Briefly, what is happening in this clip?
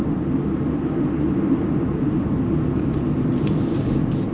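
Steady tyre and road noise, with some wind, heard inside the cabin of a Mercedes EQB 350 4MATIC electric SUV cruising on a damp road. There is no engine note. A few brief faint ticks come through now and then.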